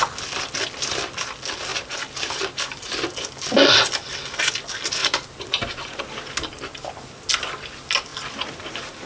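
Close-up chewing of sweet corn on the cob: soft crunches and small wet mouth clicks, with one louder mouth sound about three and a half seconds in.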